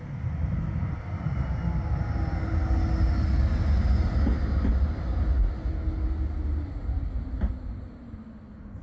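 Bombardier Flexity 2 tram approaching along street-side track and drawing alongside. Its low rumble and motor whine grow louder towards the middle, where two sharp clicks come close together, then ease off as it slows past.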